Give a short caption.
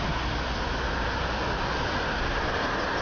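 Road traffic.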